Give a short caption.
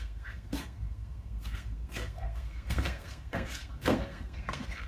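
Ragdoll cats meowing.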